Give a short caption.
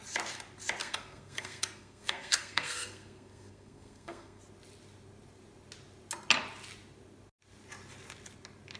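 Kitchen knife slicing carrot into matchstick strips on a wooden cutting board.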